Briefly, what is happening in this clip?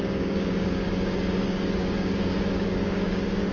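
Powered paraglider's paramotor engine and propeller running steadily in flight, a loud, even drone.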